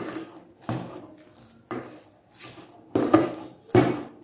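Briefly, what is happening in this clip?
Steel spoon scraping and knocking against a stainless steel bowl in irregular strokes while mixing flour into jaggery syrup to make dough.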